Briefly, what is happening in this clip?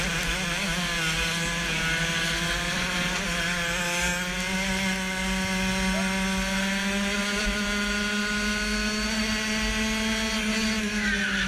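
Racing go-kart engine heard onboard at speed.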